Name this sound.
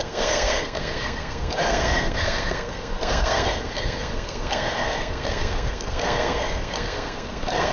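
breathing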